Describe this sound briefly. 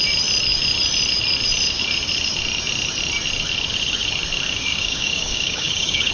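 Night insects chirping.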